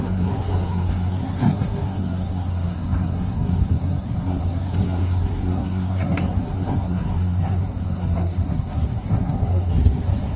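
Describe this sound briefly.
SANY SY215C excavator's diesel engine running steadily as it digs and swings, a constant low drone with a few short knocks and clanks scattered through.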